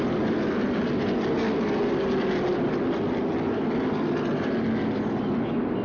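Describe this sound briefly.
NASCAR Xfinity Series stock cars' V8 engines racing around the oval: a constant loud engine din, with one car's note after another falling in pitch as it passes.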